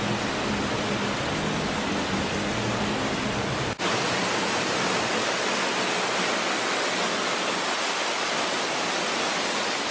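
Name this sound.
noise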